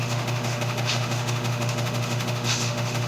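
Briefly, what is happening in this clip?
Steady low hum of a small motor or electrical device, with a few faint light clicks from steel tweezers handling small metal parts of an iPhone 6s display assembly.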